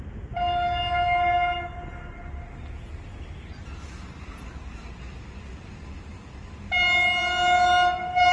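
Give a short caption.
CFR class EA electric locomotive hauling a passenger train: its horn sounds one blast.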